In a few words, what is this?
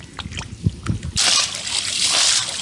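water sloshing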